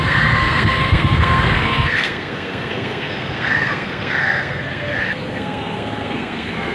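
Passenger train coaches rolling past, with a low rumble, irregular knocks of the wheels over the rail joints and a steady high tone. The sound stops abruptly a little over one and a half seconds in, leaving a quieter outdoor background with a few short high calls.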